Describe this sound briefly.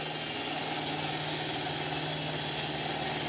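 Band sawmill blade cutting lengthwise through a pear log, a steady hiss over the hum of the mill's motor.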